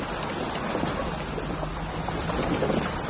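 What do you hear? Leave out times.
Pickup truck wading through a flooded, muddy river channel: water rushing and splashing around the wheels over a heavy low rumble.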